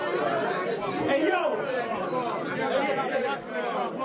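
Crowd of men talking and calling out over one another, a steady overlapping chatter of voices in a room, with no single voice standing clear.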